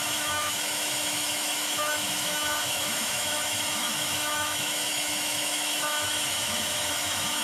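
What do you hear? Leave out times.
CNC router spindle running at high speed, its V-bit cutting a relief carving into a wooden board: a steady, high-pitched whine with cutting noise. Short pitched chirps come and go over it as the machine moves.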